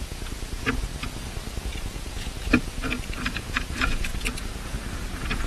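A bird pecking at seed on a plastic feeder tray: irregular light taps and clicks, thickest in a run between about two and a half and four and a half seconds in.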